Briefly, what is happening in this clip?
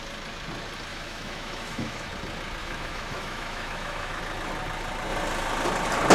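Isuzu light flatbed truck's diesel engine running as the truck drives up, growing steadily louder as it nears.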